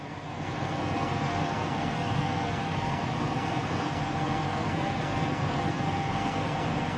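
An engine running steadily: a constant low hum with a few fixed tones and no change in pitch, growing louder about half a second in and then holding level.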